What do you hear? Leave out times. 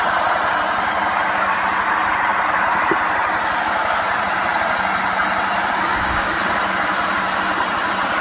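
Electric wood lathe turning a wooden bed leg.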